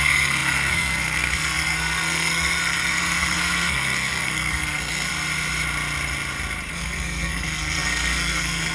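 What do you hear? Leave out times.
Kart engine heard from the driver's seat, with wind on the microphone.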